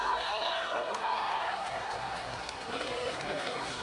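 Crowd of many voices at once, chattering and calling out, with several loud calls in the first second and one voice held for about a second after that.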